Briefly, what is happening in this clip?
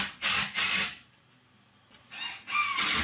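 Cordless drill boring countersink holes into a plywood cabinet gable: three short bursts, each spinning up with a rising whine before the bit cuts in.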